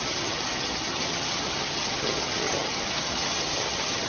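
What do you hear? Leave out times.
Food sizzling on a teppanyaki griddle: a steady, even hiss.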